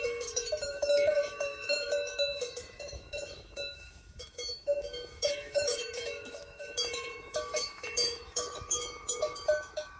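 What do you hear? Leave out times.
Cowbells on grazing cows' necks clanking irregularly as the animals move their heads, each strike leaving a ringing metallic tone.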